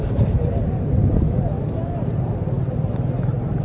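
Crowd of spectators murmuring and chattering, scattered voices with no single one standing out, over a steady low rumble.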